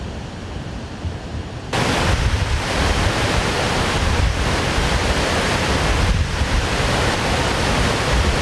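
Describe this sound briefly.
Water rushing through the open spillway gates of the Lake Conroe dam during a flood release: a loud, steady roar of white water.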